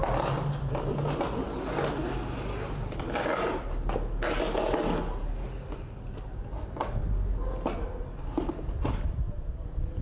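Street noise: a steady low rumble with scraping swells and scattered knocks, as heard through a hand-held phone microphone on the move.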